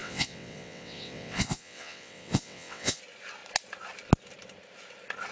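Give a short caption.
Pumpkin seeds roasting in a clay pan over a wood fire.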